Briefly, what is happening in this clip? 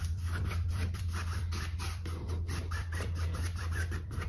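Paintbrush bristles rubbing acrylic paint across a canvas in a quick run of short back-and-forth scratchy strokes, over a steady low hum.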